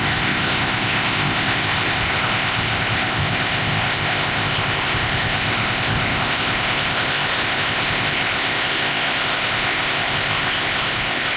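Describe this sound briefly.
Steady heavy rain pouring down on banana plants, a constant even hiss.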